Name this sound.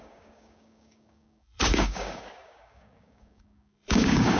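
gunshot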